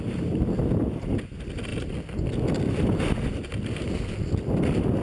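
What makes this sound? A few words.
skis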